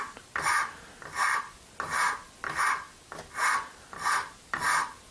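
A fine-toothed hand saw scraping back and forth across a piece of horn held in a vise, about eight even strokes, roughly three every two seconds. It is cutting shallow grooves into the horn's flat glue face to give the glue more surface to grip.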